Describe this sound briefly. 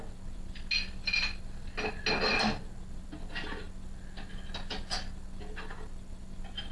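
Steel DRO readout mounting arm and bracket being handled and fitted: scattered clicks, knocks and rubbing of metal on metal.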